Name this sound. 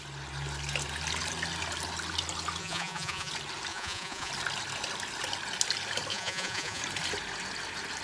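kitchen tap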